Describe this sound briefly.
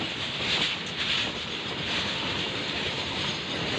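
Freight train of goods wagons passing close by at speed: a steady, loud rush of steel wheels on rails, with the wheels clattering over the rail joints.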